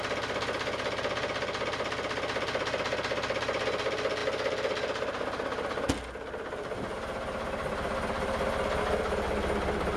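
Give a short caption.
Yamaha YD25's inboard diesel engine idling steadily.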